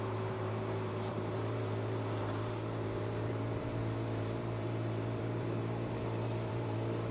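Motor scooter engine running at a steady speed while riding, a constant even hum that holds one pitch.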